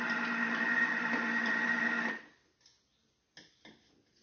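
Thermomix motor running on the dough-kneading setting, a steady whine under a heavy load of bread dough. It stops about two and a half seconds in, the pause of the knead mode's on-off cycle, and a few light knocks fall in the gap.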